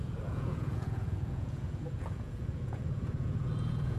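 Low, steady hum of a motor engine running.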